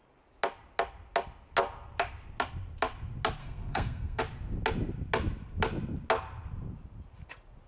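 A hammer striking about fourteen times at a steady pace of roughly two and a half blows a second, each blow sharp and ringing, then stopping.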